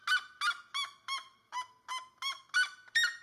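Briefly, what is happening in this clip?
Red-legged seriema calling.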